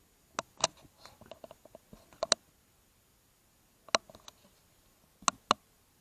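Sharp clicks, mostly in quick pairs, in four groups a second or more apart, with fainter ticks between them.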